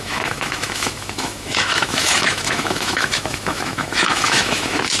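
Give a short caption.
Rustling and crinkling of handled paper and packaging, with scattered light taps and clicks.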